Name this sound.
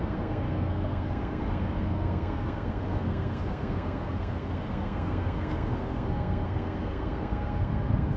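harbour ambience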